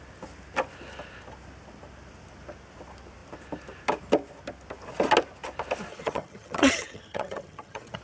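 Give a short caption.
Pygora goats' hooves knocking and clattering on a wooden table and plank ramp as they climb and jump about. The knocks are scattered.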